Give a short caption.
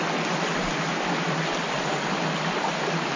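Trout stream water running steadily.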